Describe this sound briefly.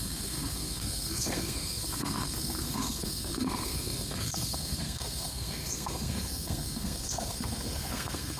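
Horses eating carrots and apples: faint scattered crunches and snuffles.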